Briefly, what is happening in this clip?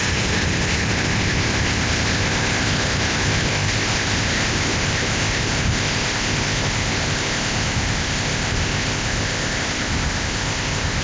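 Akerselva river water rushing past, a steady hiss that barely changes.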